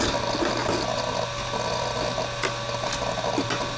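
Hands handling an opened Pokémon card tin and the booster packs inside it: scattered light clicks and rustles, over a steady hum.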